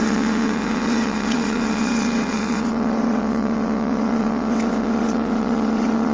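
Nissan C35 Laurel idling steadily, heard close at its dual exhaust tips with the removable silencer inserts fitted backwards. It is a loud, even drone that holds one pitch, with no revving.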